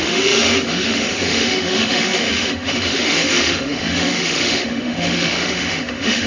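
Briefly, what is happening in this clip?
Delta 3D printer printing, its stepper motors whining in pitches that rise and fall as the print head moves, over a hiss that swells and fades.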